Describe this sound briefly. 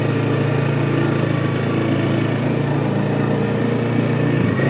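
Four-wheeler (ATV) engine running as it drives. Its pitch rises and falls a few times as the throttle is worked.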